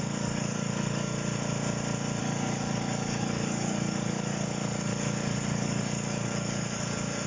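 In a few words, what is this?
electric motor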